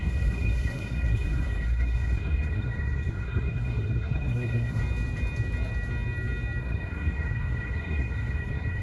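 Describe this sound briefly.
Freight cars (covered hoppers, a tank car, a centerbeam flatcar) rolling past a grade crossing with a steady low rumble of wheels on rail. Over it the crossing's warning bell rings without pause.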